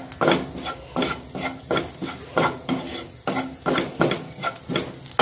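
Wooden spatula stirring onions and spice powders in a nonstick frying pan: quick repeated scraping strokes, about two to three a second, over a light sizzle, with one louder scrape against the pan just before the end. The powders are being toasted in the oil until their raw smell goes.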